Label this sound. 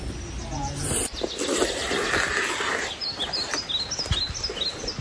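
bird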